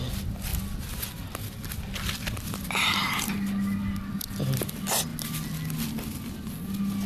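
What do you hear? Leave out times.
Hand pruning shears cutting stems and roots at the base of a shrub: a string of sharp snips and clicks.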